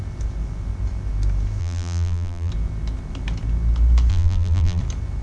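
Computer keyboard being typed on: a scattered run of key clicks, thickest in the second half, with a steady low rumble underneath.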